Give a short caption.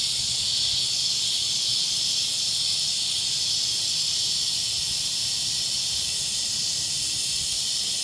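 Compressed air hissing steadily as it is fed through an inline filter and PVC manifold into a fluidized sand bed.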